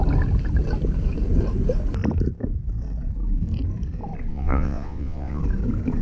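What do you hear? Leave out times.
Matrix Mullet topwater plug heard from underwater as it is twitched across the surface: a water rush and gurgle with many small clicks from its rattles.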